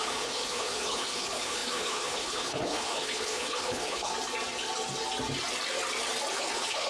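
Water running steadily, with a few soft knocks about two and a half, three and a half and five seconds in.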